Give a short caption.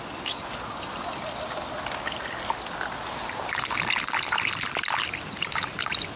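Water running from the tap of a hanging collapsible water bag into a metal pot of raw oysters in the shell, trickling and splashing over the shells as the pot fills.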